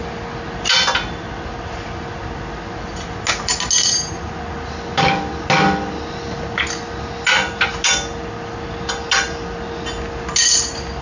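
A hammer striking the metal body jig: about a dozen sharp, ringing metallic knocks at irregular intervals, some in quick runs of two or three.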